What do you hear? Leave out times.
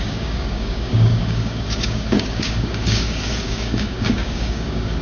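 Paper and craft supplies being handled on a tabletop: scattered light taps and rustles, a few sharper clicks, over a low steady hum.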